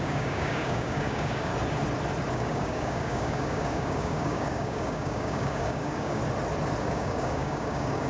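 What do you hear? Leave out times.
BNSF GE C44-9W diesel-electric locomotive's engine running close by with a steady, deep drone that does not change.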